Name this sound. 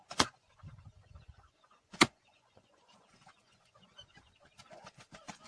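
arrow impact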